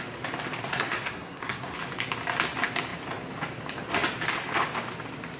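Plastic food packaging crinkling and rustling as it is handled, in irregular crackles with louder bursts about half a second in, around the middle and near the end.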